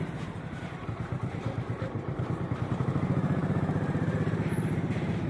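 Small motorbike engine running close by, a steady fast pulse that grows louder about three seconds in.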